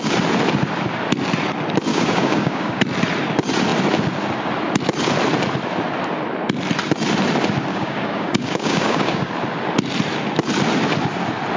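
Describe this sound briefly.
A Piromax PXB3712 'Skull' 20-shot, 50 mm firework cake firing.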